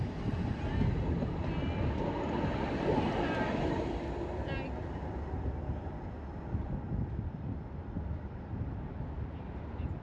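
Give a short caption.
Wind buffeting the microphone over a steady low rumble of city traffic.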